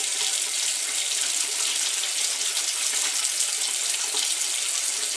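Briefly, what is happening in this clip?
A water tap running steadily into a sink, an even hiss with no breaks.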